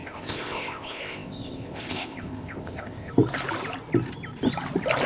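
A hooked toman (giant snakehead) splashing and thrashing at the surface in short bursts as it is reeled toward the boat, over a continuous run of quick, high falling chirps.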